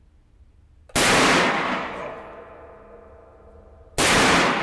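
Two shots from a Rexio Super 410 over-under .410 shotgun-pistol, one from each barrel, about three seconds apart: a sharp blast about a second in and another near the end. Each blast rings on in a long, echoing decay in the small range room.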